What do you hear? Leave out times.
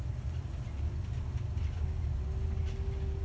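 A route bus's diesel engine heard from inside the cabin as the bus drives along, with a steady low rumble. The engine note climbs and falls a few times as the bus changes speed, and the cabin gives scattered rattles and clicks.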